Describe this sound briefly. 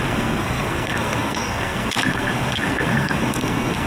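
Small freshly lit fire of tinder and a split piece of wood crackling, with sharp pops scattered through.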